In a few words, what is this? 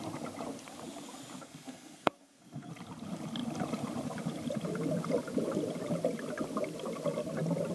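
air bubbles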